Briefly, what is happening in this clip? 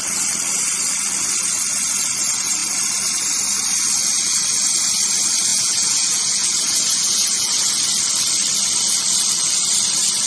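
Handheld fiber laser welder running along the seams of a sheet-steel box.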